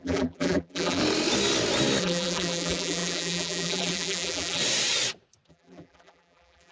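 Milwaukee M12 cordless ratchet blipped a few times, then run steadily for about four seconds, backing out a fender-liner bolt, before stopping abruptly.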